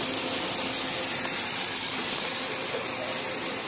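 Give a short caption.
Corn ring snack twin-screw extruder line running: a steady, loud machine whir and hiss with a faint hum underneath.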